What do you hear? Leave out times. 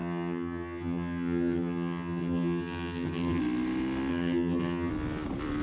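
Yamaha YZ250F dirt bike's single-cylinder four-stroke engine running under throttle while the bike is ridden on its back wheel in a wheelie. The revs hold mostly steady.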